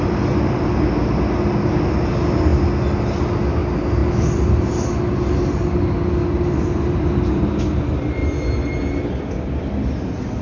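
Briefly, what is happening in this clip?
Cabin noise of an MTR M-Train electric multiple unit running between stations.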